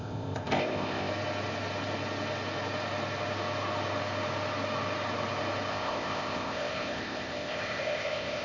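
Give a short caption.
Metal lathe running while a twist drill bores into a brass bush spinning in the chuck.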